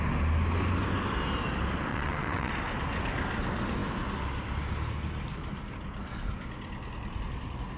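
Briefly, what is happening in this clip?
Street traffic: a motor vehicle passes.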